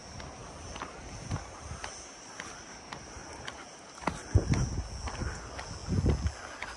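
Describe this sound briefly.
Footsteps crunching on a dry dirt and gravel trail, over a steady high-pitched drone of cicadas.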